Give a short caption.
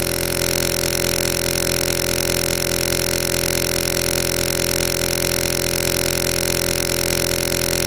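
A loud, steady buzzing drone that does not change at all in pitch or level.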